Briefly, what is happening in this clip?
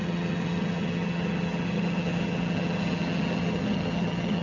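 2008 Triumph Speed Triple's 1050 cc inline-three engine running at a steady pace in traffic, heard from the rider's seat over road and wind noise.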